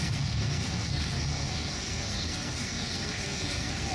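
Steady outdoor background noise: a low rumble with a steady high hiss above it, and no distinct sound from the animals.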